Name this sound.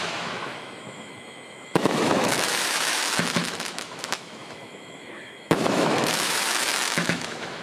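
fireworks cake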